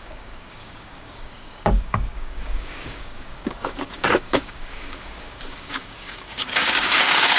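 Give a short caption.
Handling sounds at a wooden table.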